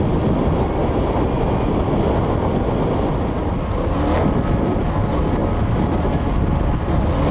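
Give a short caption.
Motorcycle riding at speed on an open road, the engine almost hidden under steady wind rush and buffeting on the on-bike camera's microphone.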